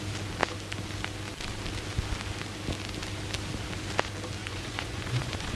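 Old-film surface noise: a steady hiss over a low hum, scattered with irregular clicks and pops.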